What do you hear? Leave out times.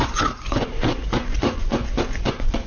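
Thin clear ice being bitten and chewed: a dense, continuous run of sharp cracks and crunches as the brittle sheets shatter between the teeth.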